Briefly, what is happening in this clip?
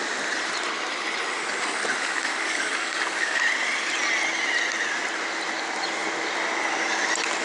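Battery-powered toy RC side-by-side, a 12.8-volt four-wheel-drive, driving along: a steady whir from its small electric motors and gears, with its wheels rattling over the road and brick pavers and scattered small clicks.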